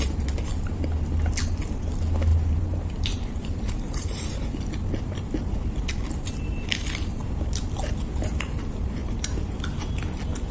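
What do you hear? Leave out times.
Close-miked chewing and biting of food by someone eating, with scattered crisp clicks and crunches.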